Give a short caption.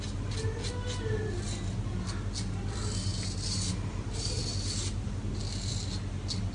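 Gillette double-edge safety razor scraping through a day's stubble under shaving-soap lather, in runs of short, quick strokes with brief pauses between them.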